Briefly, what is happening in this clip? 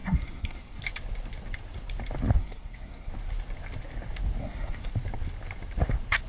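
Underwater sound picked up through a camera's waterproof housing: a steady low rumble of moving water with scattered sharp clicks and knocks, as a speargun and gear are handled against rock.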